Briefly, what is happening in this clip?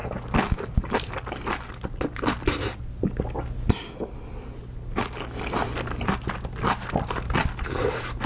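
Close-miked chewing and crunching of a mouthful of Chapagetti black-bean instant noodles and napa cabbage kimchi, with many irregular crunches and clicks and a steady low hum underneath.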